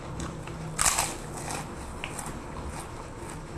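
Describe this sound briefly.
Close-up eating sounds of someone biting into crispy kerupuk crackers.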